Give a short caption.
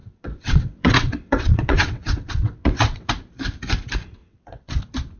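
Kitchen knife chopping onions finely on a cutting board.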